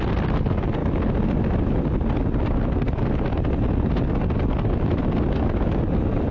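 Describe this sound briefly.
Wind buffeting the microphone aboard an open speedboat under way at speed, with the outboard motor and water noise blended into one steady rush.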